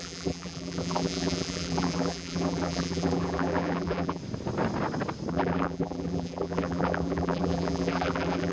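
Wind buffeting the microphone of a camera mounted outside a moving vehicle, over the rumble of its tyres on a wet dirt road, with many short crackles and spatters all through.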